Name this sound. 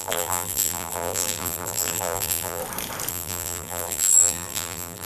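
campfire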